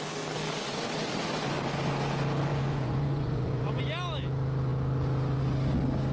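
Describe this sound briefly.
High-powered sports car engines on a highway run: a steady engine drone climbs in pitch as the cars accelerate hard, with long loud stretches of engine, wind and tyre rush.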